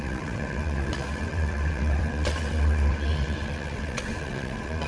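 Badminton shuttlecock struck by rackets during a doubles rally, sharp single hits about every second and a half, with a brief shoe squeak on the court. A steady low hum runs underneath.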